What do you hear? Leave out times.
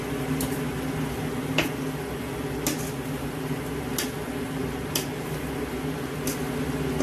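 Metal spoon clinking and scraping against a metal bowl and a large aluminium stockpot as chopped pork is tipped in and pushed around, with soft squishes of the wet meat.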